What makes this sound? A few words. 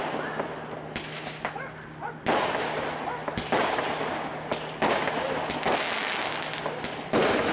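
fireworks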